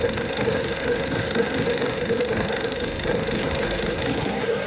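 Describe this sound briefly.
Nissan Frontier pickup engine idling steadily with a constant hum. The rattle from a loose 12 mm bolt is gone now that the bolt has been tightened.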